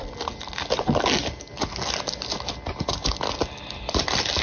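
Boxed diecast model car being handled and turned in the hands: crinkling of the packaging with scattered light clicks and taps, one sharper tap a little after four seconds in.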